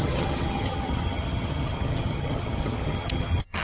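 Steady low background rumble inside an airport terminal, with a faint hum and a few light clicks. It breaks off abruptly near the end at a cut, then comes back louder.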